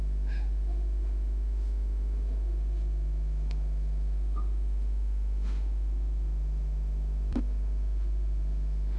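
Steady electrical hum with its overtones. Faint, short wavering calls come through a few times, and there is a sharp click about three-quarters of the way through.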